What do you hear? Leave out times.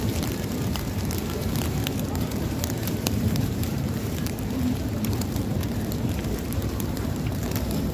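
Rain on a wet city street: a steady hiss full of small ticks from falling drops, over a low rumble.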